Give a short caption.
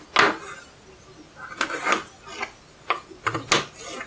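Small kitchen knife cutting carrots into chunks on a plastic cutting board.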